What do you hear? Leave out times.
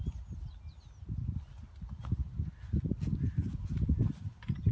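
Field Marshall tractor's single-cylinder two-stroke diesel engine running at a slow idle, an uneven low thumping.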